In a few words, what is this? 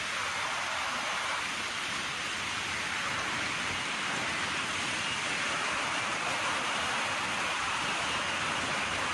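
hiss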